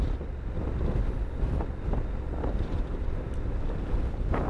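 Motorcycle riding along a road: a steady low engine and road rumble mixed with wind buffeting the helmet-mounted microphone.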